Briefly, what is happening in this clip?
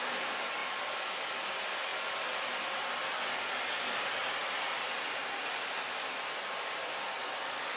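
Canister vacuum cleaner running steadily: a constant rush of air with a faint steady whine.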